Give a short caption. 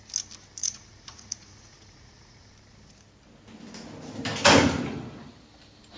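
Ratchet driver clicking in short runs as the cover-plate bolts on a bronze impeller pump are tightened.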